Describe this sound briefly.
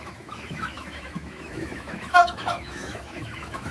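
A flock of young broiler chickens cheeping and clucking continuously at feeding time.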